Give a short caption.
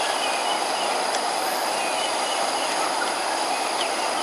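Outdoor ambience: a steady, high insect drone over an even background hum, with small birds chirping on and off.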